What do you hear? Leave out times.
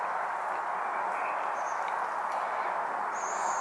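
Steady, even background noise with a few short, high bird chirps.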